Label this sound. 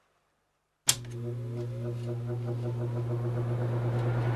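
surf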